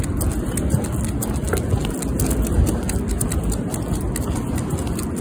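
Walking footsteps on pavement, with an American Cocker Spaniel's paws and claws pattering alongside: many small, irregular ticks over a steady low rumble.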